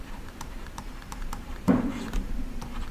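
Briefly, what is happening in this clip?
Stylus tapping and scratching on a tablet screen while handwriting, a run of light, irregular ticks.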